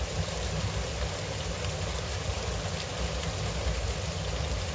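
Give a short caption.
Water trickling and dripping from a mossy rock ledge, splashing steadily onto wet leaves and stones, over a steady low rumble.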